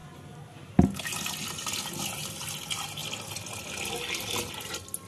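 Water poured from a jug into an aluminium pot of cut potato cubes: a knock about half a second in, then a steady splashing pour for about four seconds, stopping near the end.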